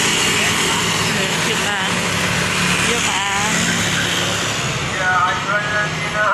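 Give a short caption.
Engines of approaching vehicles running steadily.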